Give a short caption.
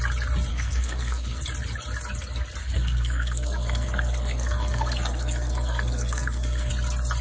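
Aquarium water trickling and dripping steadily over a low, steady hum, the sound of the tank's filtration running.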